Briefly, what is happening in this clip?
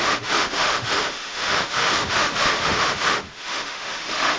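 Dried nettles rubbed by gloved hands over a wire mesh screen of about 7–8 mm squares: a continuous scratchy rustle of quick strokes as the brittle leaves are shredded through the mesh and the stems are held back.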